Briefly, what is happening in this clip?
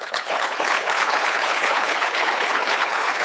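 Audience applauding.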